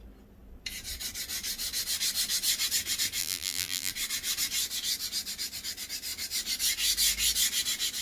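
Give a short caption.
Hand file scraping along the edge of a cast-iron gearbox top cover in quick, even strokes.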